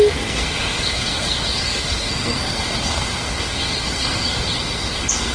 Rio Acima, Minas Gerais - Birds in the countryside at dawn, river in background in Brazil (Minas de Gerais)
Birds are singing at dawn in the countryside close to Rio Acima, MG, Brazil.
River in background.
Recorded by a MS Setup Schoeps CCM41+CCM8 in Cinela Zephyx Windscreen.
Recorder Sound Devices 633.
Sound Reference: BRA170304T06
Recorded at 5h30AM
Rio Acima - MG, Brazil, 4 March 2017, 05:30